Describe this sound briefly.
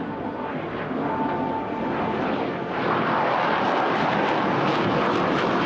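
F-15 Eagle fighter's twin turbofan engines heard through a display pass.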